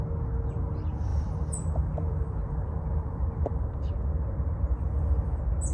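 Outdoor ambience: a steady low rumble with a few short, high bird chirps, about one and a half seconds in and again near the end.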